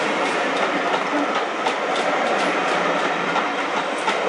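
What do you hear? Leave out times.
LMS Black Five 4-6-0 steam locomotive 45231 working a train, its exhaust beating in a steady rhythm and growing louder as it approaches.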